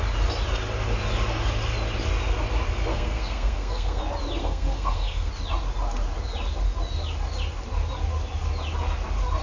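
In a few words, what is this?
bird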